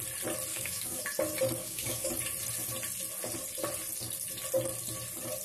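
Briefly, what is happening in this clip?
Tempering spices (mustard seeds, cumin, split chana and urad dal, dried red chillies, curry leaves) sizzling in hot oil in a pot, with a steady hiss and irregular crackles, and a spatula stirring them.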